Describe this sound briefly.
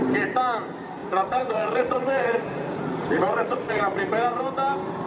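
Off-road Jeep engine revving hard and unevenly as it drives through a mud course, its pitch rising and falling repeatedly.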